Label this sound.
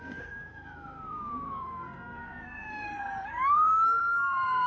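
police siren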